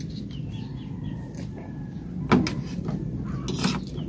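Metal spoon and fork clinking and scraping against a plate of rice during a meal: a few short clicks about two and a half seconds in and again near the end, over a steady low background noise.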